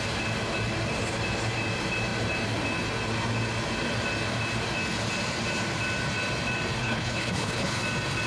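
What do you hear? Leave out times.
Freight train of tank cars and covered hoppers rolling past: a steady rumble and rattle of steel wheels on the rails, with a thin high ringing tone running over it.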